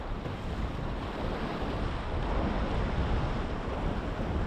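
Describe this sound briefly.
Rushing river water, a loud steady wash, with gusty wind buffeting the microphone.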